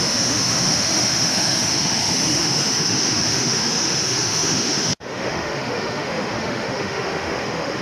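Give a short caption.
Stream water rushing steadily.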